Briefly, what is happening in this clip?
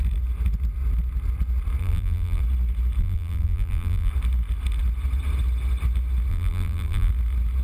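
Wind buffeting the microphone of a camera on a road bike descending at speed: a steady low rumble over a fainter hiss.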